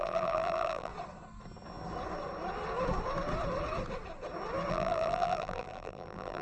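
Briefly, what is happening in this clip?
Axial Yeti XL RC truck's electric motor and drivetrain whining, the pitch rising and falling with the throttle as it drives.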